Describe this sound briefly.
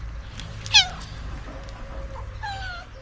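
Cats meowing: about five short meows, each falling in pitch.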